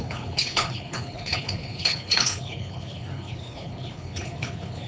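Light metallic clinks and taps of a long spark plug wrench and the loosened spark plug being worked out of the plug well of a motorcycle's cylinder head. There is a quick flurry of clinks in the first two and a half seconds, then a few fainter clicks near the end.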